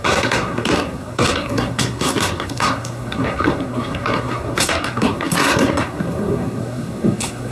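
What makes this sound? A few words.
desk handling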